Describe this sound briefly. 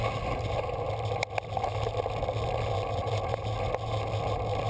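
Steady wind and tyre noise of a road bicycle being ridden.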